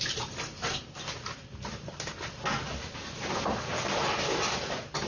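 A few faint, scattered clicks and knocks with soft rustling, as of items being picked up and handled in a kitchen.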